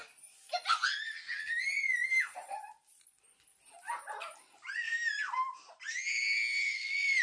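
Young children shrieking in play: three long, high-pitched screams, each held steady, the middle one shorter.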